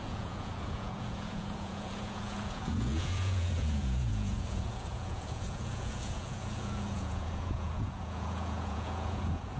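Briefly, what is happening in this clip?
Nissan Sentra B15's 1.8-litre four-cylinder (QG18DE), breathing through an aftermarket intake filter and a MagnaFlow stainless exhaust with a gutted catalytic converter, heard from outside the car. It runs steadily.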